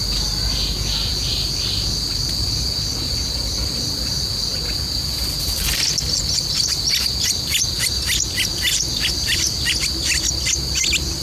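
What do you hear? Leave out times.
Stripe-throated bulbul nestlings begging in runs of rapid, very high chirps as the parent comes to feed them, over a steady high-pitched insect drone.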